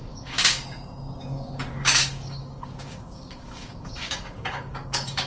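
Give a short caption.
Scattered metal clicks and clanks of hand tools working on a dune buggy's rear suspension, with a few louder knocks. Birds chirp in the background.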